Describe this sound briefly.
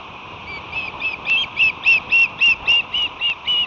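Osprey calling.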